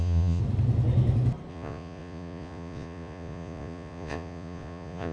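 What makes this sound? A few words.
engine rumble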